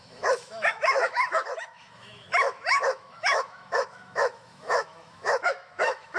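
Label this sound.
dog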